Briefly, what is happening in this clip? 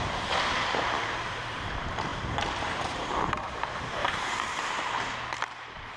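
Ice hockey skates scraping and carving on the ice, with the rush of skating on a helmet-mounted camera and sharp clacks of sticks and puck now and then.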